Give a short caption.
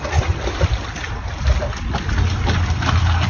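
Outdoor background noise fading in from silence and growing louder: a low rumble with scattered faint rustles and knocks.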